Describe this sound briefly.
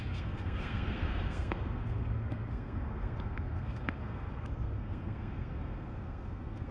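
Tennis balls struck by rackets during doubles rallies on a hard court: sharp pops at uneven intervals, in clusters.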